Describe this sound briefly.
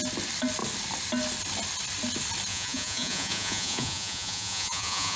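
Pork trotters sizzling as they sear in a Ninja Foodi's inner pot, a steady frying hiss. A wooden spatula and metal tongs knock and click against the pot now and then as the trotters are turned.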